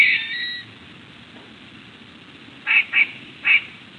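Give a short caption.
A wild bird calling repeatedly.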